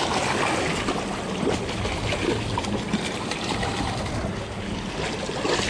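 Water splashing and washing against jetty rocks as a hooked small snook thrashes at the surface while it is reeled in.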